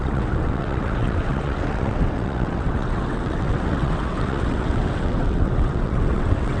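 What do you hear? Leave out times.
Wind buffeting the microphone in a steady low rumble, over small waves washing and splashing against a rocky shore.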